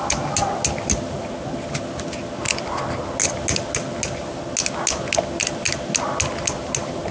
Claws animal (foley)
It's a foley that you can layer with animals or creatures footsteps. Here could be a cat or a dog
There's a tiny background noise that you can remove with Izotope's plugins
animal, animals, cat, cats, claw, claws, dog, domestic, meow, pet, pets